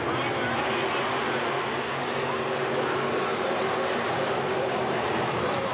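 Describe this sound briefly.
Several sport modified dirt-track race cars racing at speed, their engines running hard in a steady, loud, continuous sound.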